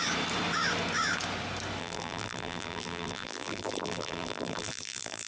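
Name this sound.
bird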